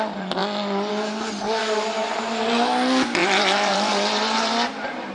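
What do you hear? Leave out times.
Tuned Mitsubishi Lancer Evolution hillclimb cars at full throttle, their turbocharged 4G63 inline-four engines revving hard. The revs climb and drop back at each gear change, several times over, with a few sharp cracks.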